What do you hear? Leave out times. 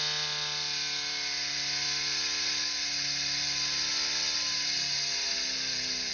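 Rotrex-supercharged 1293cc A-Series four-cylinder engine running hard on an engine dyno, held steady at about 4500 rpm.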